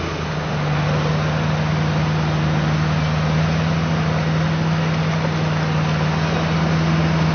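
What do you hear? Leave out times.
JCB Fastrac tractor's diesel engine running steadily.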